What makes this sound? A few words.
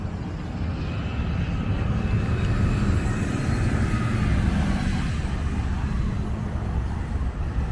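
traffic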